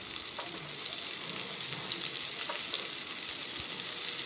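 Masala-stuffed brinjals sizzling steadily in hot mustard oil in a kadhai as pieces are laid in, with a few faint clicks.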